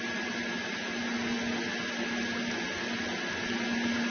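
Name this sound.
audio feed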